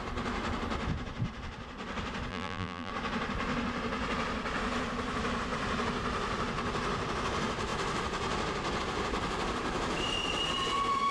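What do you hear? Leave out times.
Steam locomotive hauling a train under steam, its running growing steadily louder as it approaches.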